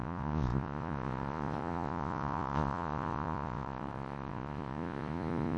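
Steady outdoor background noise: a low engine hum under an even rush, with two faint clicks, one just under a second in and one near the three-second mark.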